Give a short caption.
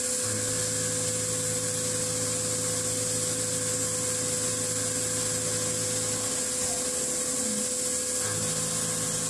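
1989 Kitamura Mycenter 1 CNC vertical machining center running a milling cut with coolant spraying: a steady high hiss and a steady whine.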